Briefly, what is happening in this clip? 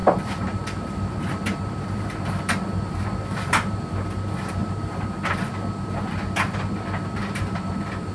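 Electrolux front-loading washing machine tumbling a cotton wash: a steady motor and drum hum with a faint high whine, and scattered clicks and knocks as the laundry turns in the drum.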